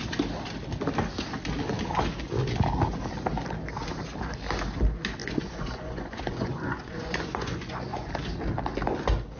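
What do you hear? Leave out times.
French bulldogs pawing, scratching and nosing at a cardboard box on a wooden floor: irregular scrapes and knocks of claws on cardboard and nails on the floor, a few louder thumps among them.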